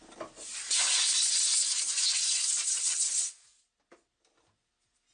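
A steady hiss of pressurized gas lasting about two and a half seconds, beginning about a second in and cutting off, then two light clicks.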